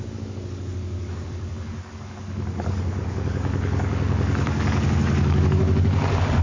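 2002 Subaru Forester's naturally aspirated flat-four, exhaling through an unequal-length header and a straight pipe with no rear muffler, giving a loud uneven boxer rumble as the car drives past. The sound dips briefly about two seconds in, then grows louder as the car approaches and passes close, with tyres crunching on gravel near the end.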